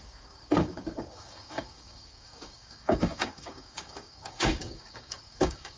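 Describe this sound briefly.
Scattered knocks and clicks.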